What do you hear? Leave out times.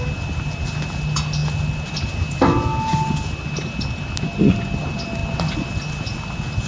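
Horse's hooves on soft dirt as it is ridden around a pen.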